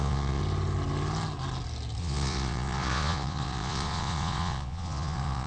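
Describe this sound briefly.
Formula Offroad buggy's engine revving hard under load on a steep dirt hill climb, its pitch swinging up and down again and again as the throttle is worked.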